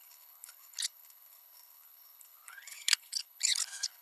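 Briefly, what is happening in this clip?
Irregular light clicks, rustles and scrapes of a paper card and a hand tool being worked against a small engine's exposed flywheel and ignition coil. The engine is not running.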